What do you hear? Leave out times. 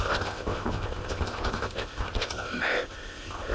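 Enduro mountain bike descending a rough dirt forest singletrack: a continuous rattle of tyres, chain and frame over roots and bumps, with frequent knocks and a few heavy thumps. The rider is breathing hard from the effort of a timed race stage.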